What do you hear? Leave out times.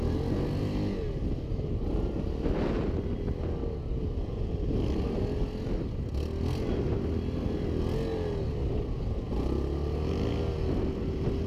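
Yamaha Grizzly 700 ATV's single-cylinder four-stroke engine running as it is ridden over rough ground, revs rising and falling continuously. A few sharp knocks and rattles come from the machine over bumps.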